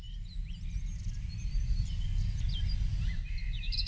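Birds chirping and twittering, with a rapid trill near the end, over a loud, steady low rumble that swells during the first second.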